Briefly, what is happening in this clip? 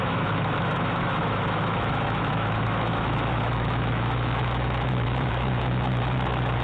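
Trail motorcycle engines running on a rough dirt lane, the engine note shifting with the throttle.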